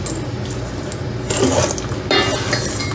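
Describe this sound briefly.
Sharp clicks and taps of eggshell against a small glass bowl as eggs are cracked and separated.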